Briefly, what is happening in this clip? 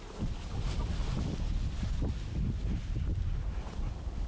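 Footsteps pushing through tall dry grass and brush, the stalks rustling and swishing against legs and clothing, with wind rumbling on the microphone.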